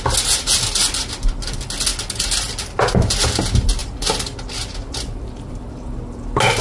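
A wooden spoon scooping cooked rice out of an aluminium pot and onto a plate: scraping and rustling, with sharp knocks of the spoon about three seconds in and, loudest, about six and a half seconds in.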